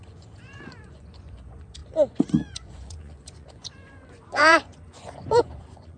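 A cat meowing, about five short calls that rise and fall in pitch, the loudest about four and a half seconds in.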